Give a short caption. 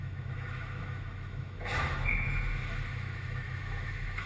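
Indoor ice hockey rink during play.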